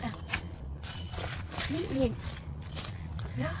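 Footsteps and crackles in dry leaf litter: several sharp ticks and crunches, under brief phrases of a woman speaking Thai, with a steady low rumble on the microphone.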